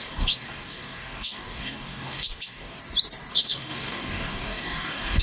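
Crimson sunbird giving short, sharp, high chirps, singly and in quick pairs, about ten in all and loudest in the middle, with a couple of low thuds among them.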